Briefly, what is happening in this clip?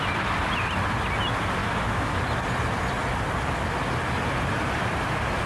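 Steady low rumble and hiss of a receding train mixed with outdoor background noise, holding an even level.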